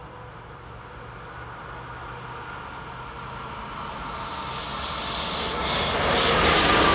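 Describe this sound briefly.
Locomotive-hauled passenger express arriving.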